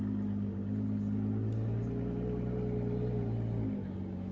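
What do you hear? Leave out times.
Ferrari 812 Competizione's naturally aspirated V12 running at low revs as the car pulls away slowly.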